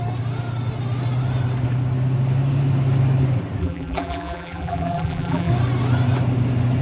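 Toyota FJ Cruiser's 4.0-litre V6 pulling under load as the truck crawls over rocks, in two long pushes with a brief let-off about three and a half seconds in.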